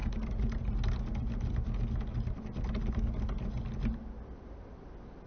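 Fast typing on an FL-Esports OG87 mechanical keyboard with stock FL Silent Grey Snow silent switches, its foamless plastic case giving hollow, thuddy keystrokes. The typing stops about three and a half seconds in, leaving a faint steady hiss.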